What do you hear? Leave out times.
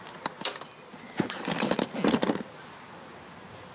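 Small birds chirping in short, high trills over quiet outdoor background.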